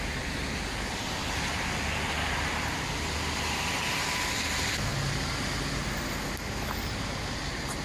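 Steady outdoor background of distant traffic hum and hiss, with some wind, swelling a little in the middle.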